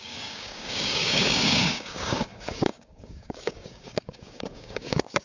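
Handling noise from a camera being picked up and moved: a loud rustling rub about half a second in, then a scatter of sharp clicks and knocks.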